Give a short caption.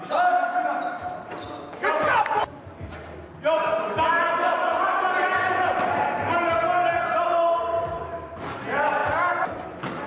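A basketball bouncing on a gym floor during play, with voices in the background, in a large echoing hall.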